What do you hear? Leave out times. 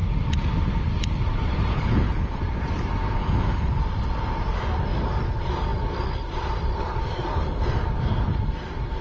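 Wind rushing over the camera microphone of a time-trial bicycle ridden on asphalt, mixed with tyre noise on the road, with a faint steady whine underneath.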